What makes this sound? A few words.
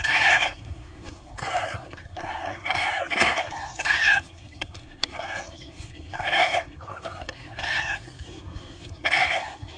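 chicken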